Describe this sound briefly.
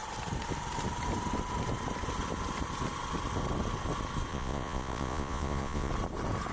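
Low rumbling vehicle engine and wind noise on the microphone, with a faint steady whine that slowly rises in pitch.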